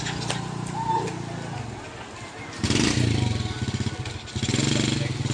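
Small motorcycle engine running at idle, then revved harder about two and a half seconds in as it pulls away.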